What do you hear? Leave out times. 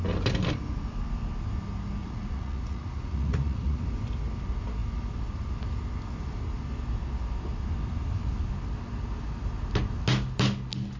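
Hammer blows on a corroded, coin-shaped lump lying on a metal block, breaking open the crust to see what is inside. The blows come singly.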